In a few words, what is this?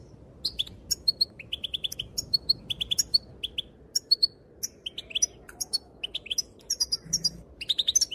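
goldfinch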